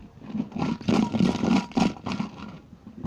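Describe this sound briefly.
Close handling noise.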